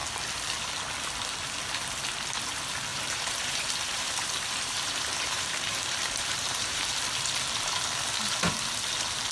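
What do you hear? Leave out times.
Rice noodles and beef sizzling in a wok, a steady frying hiss.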